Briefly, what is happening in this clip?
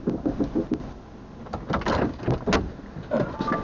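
Clusters of short knocks and clatters inside a car.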